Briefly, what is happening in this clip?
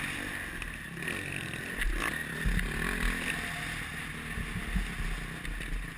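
Honda CRF450R's single-cylinder four-stroke engine revving up and down over and over as the motocross bike is ridden hard on a dirt track, heard from a helmet camera with wind buffeting the microphone.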